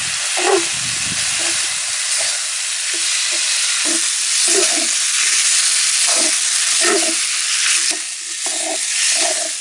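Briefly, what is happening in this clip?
Chitterlings frying in a hot stainless-steel wok with a steady sizzle, while a wooden spatula scrapes and knocks against the pan as they are stirred.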